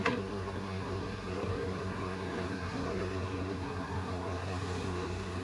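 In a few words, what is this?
excavator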